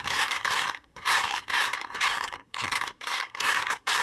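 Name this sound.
rattle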